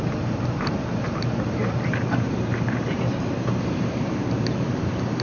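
Steady low room hum with a few faint, light clicks scattered through it.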